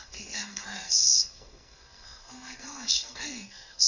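A woman speaking softly under her breath, half-whispered words in two short stretches, with a sharp hissing 's' about a second in.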